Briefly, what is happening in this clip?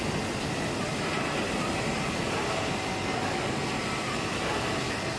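Automatic CNC fabric cutting machine running while it cuts fabric: a steady mechanical whir with a few faint steady hums.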